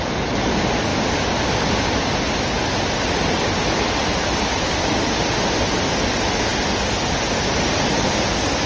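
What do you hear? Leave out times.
Water rushing through the sluices of a river lock's steel lower gates as the lock chamber empties, a steady, even rush of churning water.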